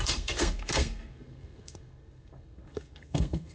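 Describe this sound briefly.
Keys being typed on a 1914–1922 Empire No. 2 thrust-action typewriter.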